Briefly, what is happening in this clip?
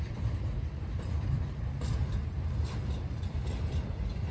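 Freight train's gondola cars rolling slowly past: a steady low rumble of steel wheels on rail, with light scattered clicks.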